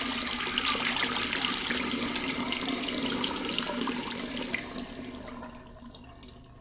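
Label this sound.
water tap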